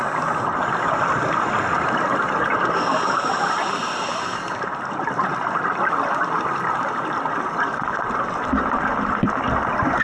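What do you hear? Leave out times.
Underwater ambience picked up by a camera in its housing: a steady hiss of moving water with some gurgling.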